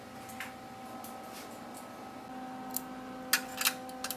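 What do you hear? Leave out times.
Steady electrical hum with scattered sharp clicks and taps from handling the clamped steel parts.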